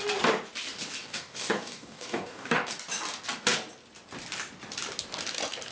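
Christmas wrapping paper being torn off a present in a run of quick rips, with a small child's short, held vocal sound at the very start.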